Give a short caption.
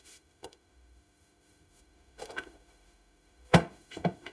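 Hand rubbing and scraping on the metal parts of a Yamaha TTR125 cylinder head, broken by a few sharp knocks and clatters of parts or tools set down.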